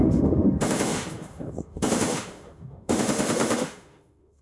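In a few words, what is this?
machine gun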